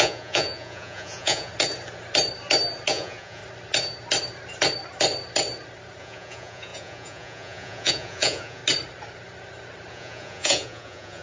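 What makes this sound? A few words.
hammer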